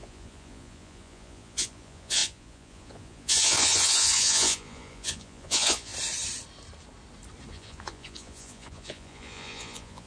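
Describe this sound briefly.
A hand-spun lazy susan turntable turning under a wet acrylic pour, giving a couple of clicks and a few short scraping noises.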